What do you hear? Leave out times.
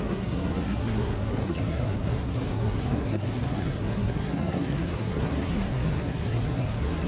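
Steady wind and road noise of a car driving at speed on a highway, with wind buffeting the microphone.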